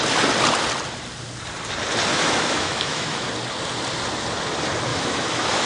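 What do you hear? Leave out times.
Ocean surf breaking on a beach.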